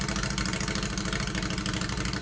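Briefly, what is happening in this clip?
Ducati Scrambler's air-cooled L-twin running through an HP Corse Hydroform short exhaust: a loud, steady idle broken by several quick throttle blips that rise and fall in pitch.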